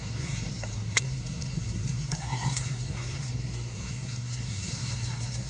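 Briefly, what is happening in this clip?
Steady high-pitched insect drone over a low outdoor rumble.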